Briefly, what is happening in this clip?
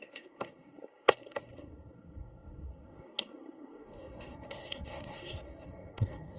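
Dry tree branches being chopped and snapped with a hatchet: sharp knocks and cracks.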